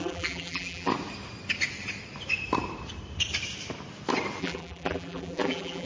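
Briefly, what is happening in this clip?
Tennis rally on a hard court: a ball struck by racquets and bouncing.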